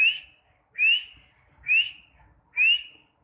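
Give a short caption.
Grey francolin (teetar) calling.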